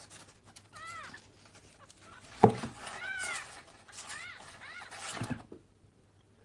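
A tiny kitten mewing faintly: about five short, high mews, each rising and falling in pitch. A single sharp thump about a third of the way in is the loudest sound.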